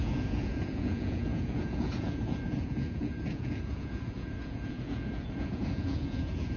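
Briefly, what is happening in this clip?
Freight cars of a CN manifest train rolling past: a steady, loud rumble of steel wheels on rail.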